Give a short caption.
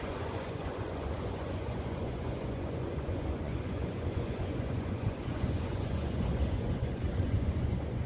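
Rough sea surf breaking against a boulder shoreline, waves crashing and washing through the rocks in repeated surges, with gusting wind buffeting the microphone.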